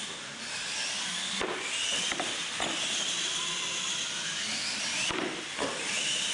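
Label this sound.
R/C monster truck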